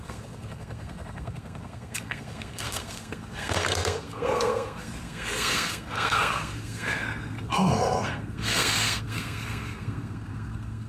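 A few clicks and a sharp knock about four seconds in, then a man's heavy, gasping breaths with a short falling moan, over a low steady hum.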